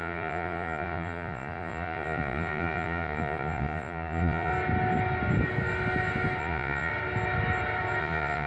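Horn of an approaching Canadian National freight locomotive sounding as a steady chord, over the train's low rumble, which swells through the middle.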